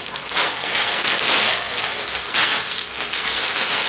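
Thin clear plastic bags crinkling and rustling in the hands as massage slippers are worked out of them, an irregular crackle.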